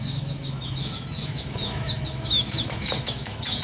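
A baby chick peeping steadily: short, high, falling chirps about three a second. From about three seconds in, a run of sharp clicks joins them.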